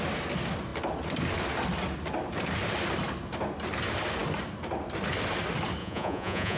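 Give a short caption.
Bobst SP 1080 E automatic flatbed die-cutter running.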